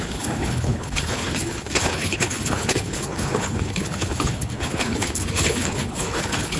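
Footsteps on a paved and cobbled stone path, heard as irregular light taps and scuffs over a steady outdoor hiss.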